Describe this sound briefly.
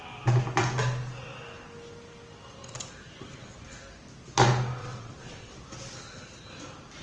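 Jack single-needle industrial sewing machine stitching fabric in stop-start runs.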